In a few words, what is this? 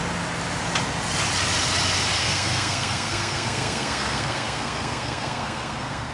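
motorcycle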